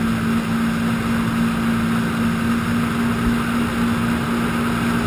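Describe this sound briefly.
Jet ski engine running steadily at speed while towing an inflatable ringo tube: a constant low hum over the rush of its churning wake.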